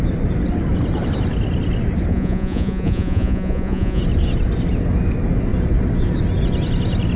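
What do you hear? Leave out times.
Outdoor pond-side ambience: a steady low rumble with birds chirping in short, fast trills several times.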